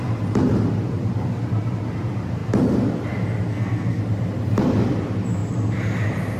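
Sharp slaps roughly every two seconds, four in all, as a rubber medicine ball is passed and caught between hands, over a steady low hum.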